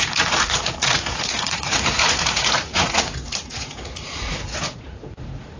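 Thin clear plastic bag crinkling and crackling as a clear plastic parts sprue is slid back into it by hand, a busy run of small irregular crackles that dies away near the end.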